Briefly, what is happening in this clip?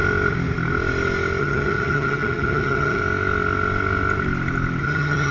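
Dirt bike engine running under way, picked up by a camera mounted on the bike, holding a fairly steady pitch with small rises and falls in revs over a low rumble.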